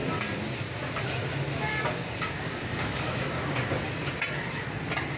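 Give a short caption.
Metal spatulas clanking and scraping irregularly on a large iron tawa griddle as keema and meat are chopped and stirred, the clanks ringing briefly, over a steady sizzle of frying.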